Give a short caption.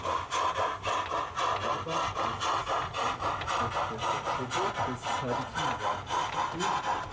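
Model steam train running along the layout track: a steady, fast, rhythmic rasping with a hiss.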